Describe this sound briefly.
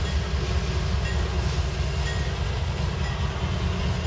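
CSX freight train passing close by.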